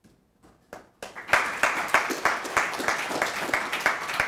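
Audience applauding: a few scattered claps, then full, steady applause from a little over a second in.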